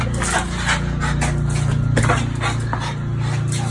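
French bulldog puppy panting in quick, uneven breaths, over a steady low hum.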